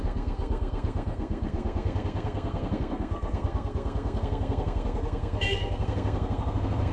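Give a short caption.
Motorcycle engine running at low speed as the bike is ridden, a steady rapid thumping with no gear changes or revving.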